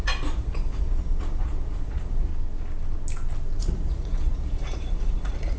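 Close-miked eating sounds: chewing with scattered short, wet mouth clicks and squishes.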